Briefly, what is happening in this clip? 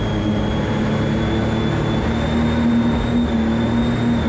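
Supercharged mini jet boat's engine running under way.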